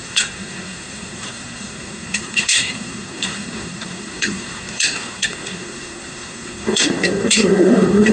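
Cutlery clinking against plates and a metal pot during a meal: scattered sharp clinks, a second or so apart. About seven seconds in, a steady low noise comes up beneath them.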